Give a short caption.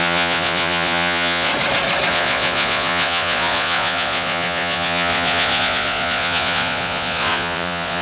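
Diesel freight locomotives running past under power, a steady engine drone with the rumble of the train's wheels and scattered sharp clicks from the wheels crossing rail joints.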